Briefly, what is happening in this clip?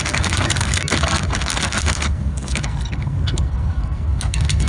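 Crackly rustling of a plastic bag of shredded lettuce being shaken out over a hard taco shell.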